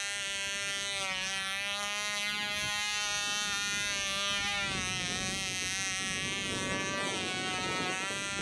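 Cox .049 glow engine on a small model biplane running flat out, a loud, high-pitched buzz whose pitch wavers slightly. About halfway through a rushing noise joins it.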